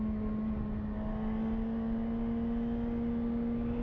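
Suzuki GSX-R1000 (2017) inline-four engine pulling steadily under way through its stock exhaust, its note holding almost one pitch and creeping slightly higher, with a constant rush of wind noise.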